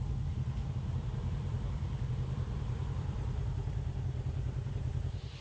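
Polaris RZR side-by-side engine idling with a steady low rumble, which drops away suddenly about five seconds in, leaving the steady rush of a small waterfall.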